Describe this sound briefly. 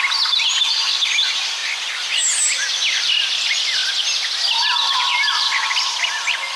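Several songbirds singing over one another in a steady chorus of chirps, trills and whistled phrases.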